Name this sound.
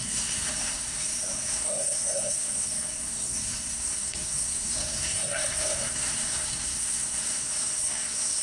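insects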